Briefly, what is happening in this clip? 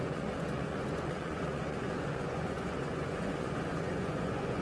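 Steady low hum and hiss of background noise on an open microphone, unchanging throughout.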